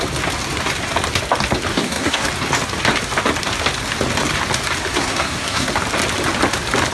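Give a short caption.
Hailstorm: hailstones pelting the wooden deck and trees, a loud, dense, steady clatter of countless small sharp impacts.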